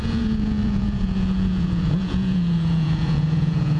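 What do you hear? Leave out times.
Yamaha YZF-R6's inline-four engine through an Akrapovic exhaust, heard onboard with wind rush.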